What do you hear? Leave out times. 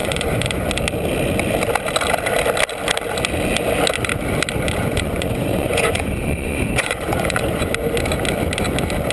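Mountain bike riding fast down a dirt trail, heard from a camera mounted over the front wheel: a steady rush of wind and tyre noise with constant clattering and rattling of the bike over bumps.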